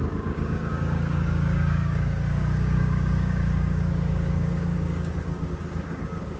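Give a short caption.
Side-by-side UTV engine running under load, its pitch rising and falling as it is throttled through deep muddy water, heard from inside the cab.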